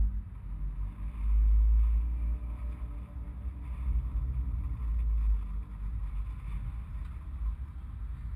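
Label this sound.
car engine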